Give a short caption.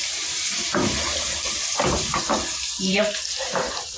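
Food sizzling in hot oil in a cooking pot while being stirred with a spoon: a steady frying hiss broken by scrapes and knocks of the spoon against the pot.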